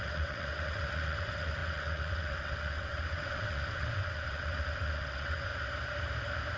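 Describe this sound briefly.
Kitfox IV floatplane's engine and propeller running steadily in cruise flight, a constant even drone.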